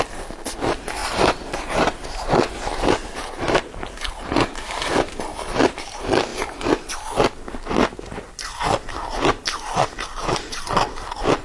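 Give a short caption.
Close-miked crunching as a person bites and chews a block of packed, dyed shaved ice.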